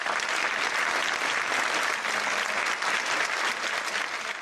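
Theatre audience applauding: many hands clapping, thinning a little near the end.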